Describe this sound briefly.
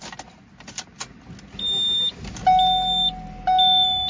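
Car keys jangling and clicking.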